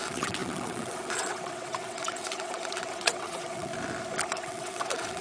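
A boat's motor running steadily with a constant hum, over a low wash of water against the hull, with scattered light clicks and one sharper knock at the very end.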